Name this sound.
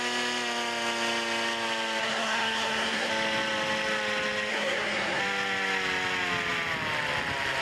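propeller motor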